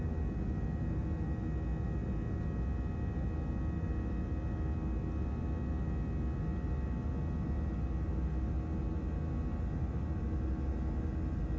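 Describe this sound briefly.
Boeing 737-800's CFM56-7B turbofan engines running at a steady setting, heard inside the cabin by the wing: a heavy low rumble with several constant whining tones over it, no change in pitch or level.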